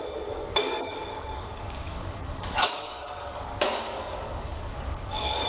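A handful of sharp knocks and clinks as small cups and a board are handled and set down on a hard floor. Four quick knocks are followed near the end by one clink that rings on for about a second, over a low steady room hum.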